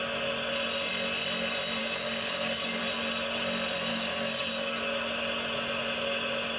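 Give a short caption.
Homemade tool grinder with a 100 mm, 180-grit diamond cup wheel running steadily, its motor giving a constant hum.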